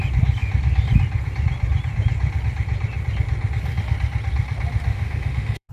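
Wind noise on the microphone, a steady low rumble with faint high chirps above it, cutting off suddenly near the end.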